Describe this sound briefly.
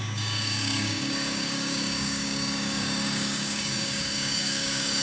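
Single-axis double-blade CNC wood lathe running: a steady motor hum with several held tones under a constant high hiss as its blades cut the spinning wooden blank.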